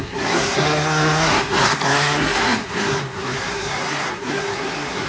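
Grave Digger monster truck's supercharged V8 engine revving hard, its pitch climbing and dropping again several times as the throttle is worked.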